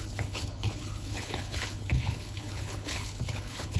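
A gloved hand squishing and kneading a soft mashed potato mixture in a plastic bowl, quiet and irregular, with two dull thumps: one about two seconds in and one near the end.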